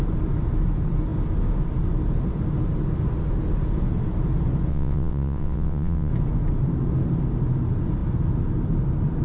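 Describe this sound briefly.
Inside a BMW cruising at motorway speed: a steady low rumble of engine and tyres on the road surface, with a faint engine hum that shifts slightly in pitch now and then.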